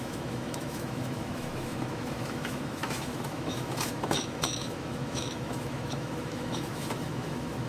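Food-preparation sounds over a steady kitchen background: scattered light clicks and clinks of utensils.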